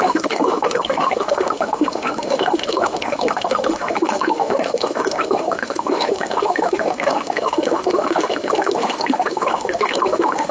Forêt Domaniale de Mormal, France - Small stream under a thick layer of ice
The recorder is placed directly on the ice, water flows beneath it.
France métropolitaine, European Union, 12 February 2012, 15:08